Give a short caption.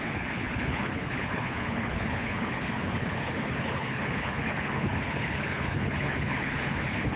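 Steady road and wind noise of a car driving at speed, heard from inside the car.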